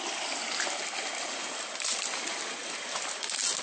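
Steady rushing of a flowing river, with a few sharp knocks about two seconds in and a quick cluster of them near the end.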